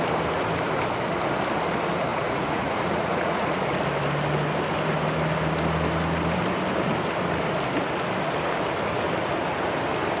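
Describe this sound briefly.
River water rushing steadily over a shallow, broken stretch of current: an even, unbroken wash of water noise.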